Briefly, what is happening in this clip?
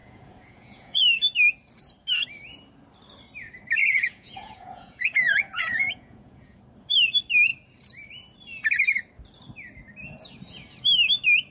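Black-breasted oriental magpie-robin singing.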